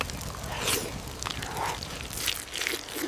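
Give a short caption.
Campfire crackling with short grunting voices.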